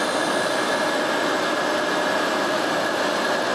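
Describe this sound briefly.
A tool and cutter grinder's wheel spins while it regrinds the flutes of a worn end mill, giving a steady whine and rush at an even level. A shop vacuum runs alongside.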